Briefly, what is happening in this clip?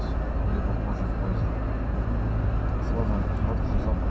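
Steady road and engine noise inside a moving car's cabin, with a deep low rumble and tyre hiss, plus a few light clicks.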